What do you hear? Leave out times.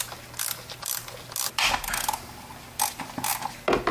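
Irregular clicks, knocks and plastic rattles as the air intake tube and airbox of a Land Cruiser 100 are unclipped and lifted out of the engine bay.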